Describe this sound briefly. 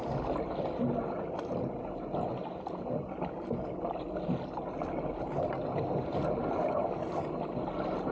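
Sea water rushing and splashing along the hull of a sit-on-top fishing kayak paddled downwind through choppy water, with frequent short sharp splashes from the paddle blades and waves slapping the hull.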